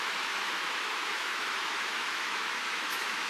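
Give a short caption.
Steady, even rushing of a river flowing past a gravel bar.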